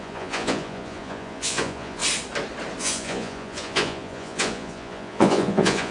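Oiling the rear bearing of an electric fan motor: a string of short hisses and light knocks, with one louder clatter about five and a half seconds in.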